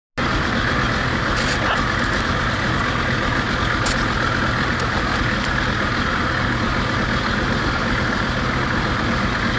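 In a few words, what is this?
boat motor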